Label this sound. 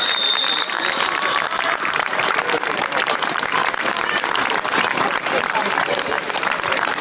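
referee whistle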